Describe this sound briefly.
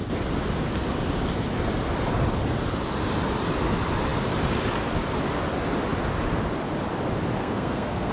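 Ocean surf washing and churning around coastal rocks, a steady rush of breaking water.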